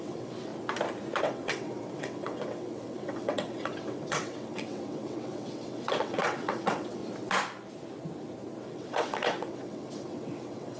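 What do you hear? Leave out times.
Irregular sharp plastic clicks and knocks from handling a Nerf Stryfe blaster while fitting AA batteries into it.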